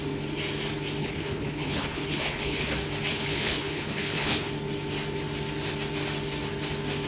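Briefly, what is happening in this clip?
Cooked pork being shredded into small pieces for pork floss.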